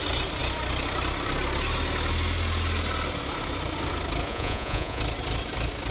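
Heavy mobile crane's diesel engine running steadily at close range, its low rumble swelling briefly about two to three seconds in.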